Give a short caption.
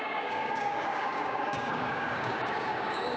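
Live sound of an indoor volleyball match in a gym hall: players' voices calling and chattering, with the sharp knocks of the ball being struck and hitting the floor.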